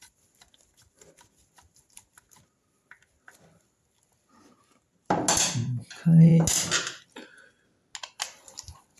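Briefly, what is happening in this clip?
Light metallic clicks and clinks of a screwdriver working the fixing screws of an aluminium gearbox inner casing, scattered and irregular.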